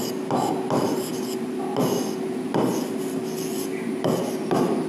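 A stylus tapping and scraping on the glass face of an interactive whiteboard display during handwriting: sharp, irregular ticks one or two a second with short rasping strokes between them, over a faint steady hum.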